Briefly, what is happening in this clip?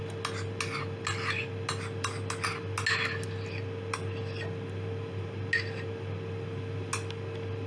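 A spoon clinking and tapping against dishes as curd is spooned onto raw chicken for a marinade: a quick run of light clicks.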